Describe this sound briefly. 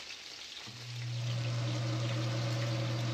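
Chicken sizzling and frying in a skillet as it is stirred.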